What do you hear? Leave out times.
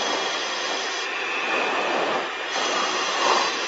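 Breathing heard over an aircraft crew intercom under a steady hiss.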